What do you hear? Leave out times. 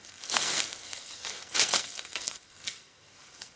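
Dry bamboo leaf litter crunching and rustling in several separate short bursts as a person moves and digs with a hoe on the forest floor.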